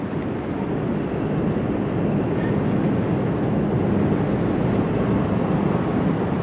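Steady industrial noise of blast-furnace plant: an even rushing noise with a faint low hum, slowly getting a little louder.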